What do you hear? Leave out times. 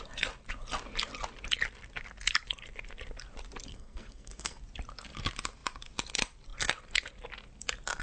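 Shells of cooked shellfish cracked and peeled apart by hand close to the microphone: irregular sharp crunches and clicks throughout, mixed with chewing.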